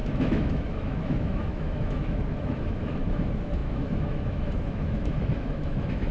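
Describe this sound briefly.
81-717 metro car running at speed through a tunnel, heard from inside the passenger car: a loud, steady rumble of wheels on rail, with now and then a clack from the track.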